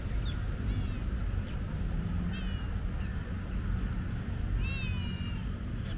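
Tortoiseshell cat meowing several times in short calls that dip in pitch, the longest and loudest about four and a half seconds in. A few faint clicks and a steady low rumble run underneath.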